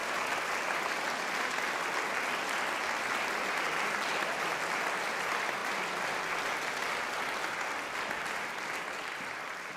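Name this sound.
audience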